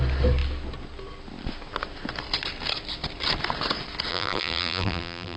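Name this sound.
paper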